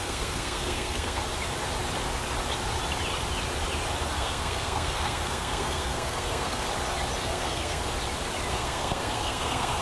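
A flock of young Delaware chickens calling with short, faint peeps and chirps over a steady background hiss and low rumble.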